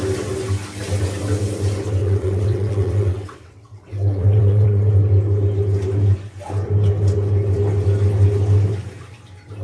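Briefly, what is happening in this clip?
IFB TL-SDG 9.5 kg Aqua top-load washing machine in its rinse cycle: the motor drives the pulsator with a steady hum while the water churns and sloshes around a blanket.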